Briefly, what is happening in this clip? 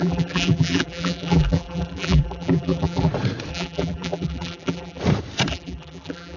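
A charcoal cabin air filter being handled and pushed into its plastic housing under a Peugeot 407's dashboard.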